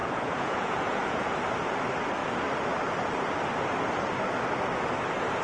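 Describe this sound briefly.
Steady rush of a small waterfall pouring over rock into a pool.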